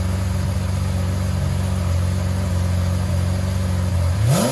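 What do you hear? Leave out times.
Lamborghini Aventador 6.5-litre V12 fitted with aftermarket test pipes and a cat-back exhaust.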